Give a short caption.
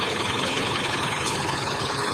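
Heavy construction machine's diesel engine idling steadily.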